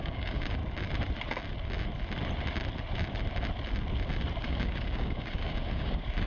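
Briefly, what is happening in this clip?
Trek mountain bike rolling fast over a dirt singletrack, heard from a seat-post-mounted action camera: steady wind rush on the microphone mixed with the rumble of the tyres and frequent small rattles and knocks from the frame.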